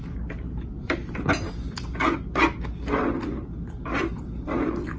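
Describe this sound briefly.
A person chewing a mouthful of chicken and rice close to the microphone, with many small wet mouth clicks and smacks.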